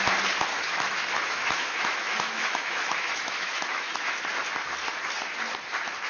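A large audience applauding steadily: dense clapping from many hands.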